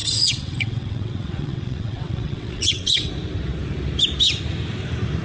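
Baby long-tailed macaque crying in short, high-pitched distress squeals as another monkey grabs at it: three right at the start, two about two and a half seconds in, and two more a second and a half later.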